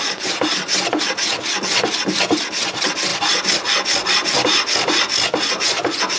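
Stanley No. 4 smoothing plane taking quick, short strokes across a wooden bow-tie key, a steady run of rasping shavings several times a second, trimming the proud inlay down flush with the board's face.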